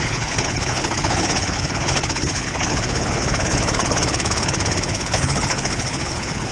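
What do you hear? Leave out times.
Rental go-kart engines running close by, the onboard kart's own engine among several others, as the kart pulls away from the pit lane and out onto the track.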